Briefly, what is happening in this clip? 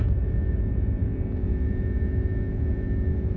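Jet airliner's engines heard inside the passenger cabin during the climb after takeoff: a steady, loud rumble with a constant high whine above it.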